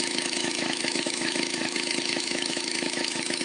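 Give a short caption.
Maytag Model 72 twin-cylinder two-stroke engine running unloaded at a steady speed, with a fast, even firing rhythm.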